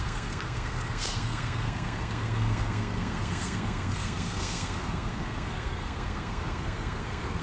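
Heavy diesel truck engine idling steadily, with a few short hisses.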